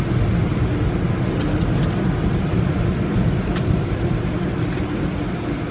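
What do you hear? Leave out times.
Steady low rumble of car wash tunnel machinery heard from inside a car near the tunnel exit.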